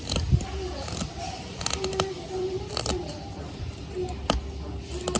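Small knife blade whittling the wooden end of a tobacco pipe by hand: an irregular series of sharp clicks and short scrapes as the blade bites into the wood.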